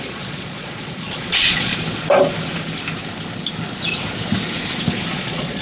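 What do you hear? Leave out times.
Kitchen handling sounds: scattered knocks and clinks of cookware and utensils.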